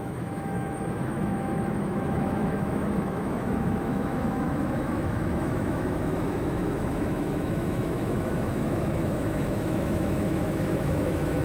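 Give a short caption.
Jet aircraft turbine noise on the ramp: after a low steady hum.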